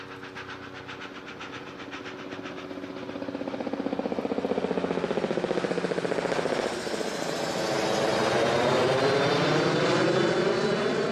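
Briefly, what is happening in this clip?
Heritage passenger carriages rolling over rail joints, with a clickety-clack of sharp wheel clicks.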